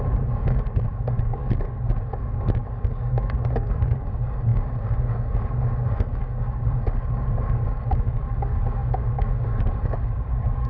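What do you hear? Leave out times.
Wind rushing and buffeting over the microphone of a bicycle-mounted action camera riding at racing speed in a bunch, with rumbling road and tyre noise and scattered small clicks.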